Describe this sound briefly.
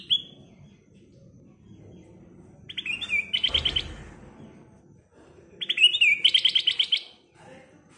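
Ruby-throated bulbul (kutilang emas) singing.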